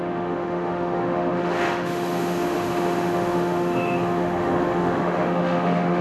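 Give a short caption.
A JR West 415 series 800-subseries electric train approaching and running past.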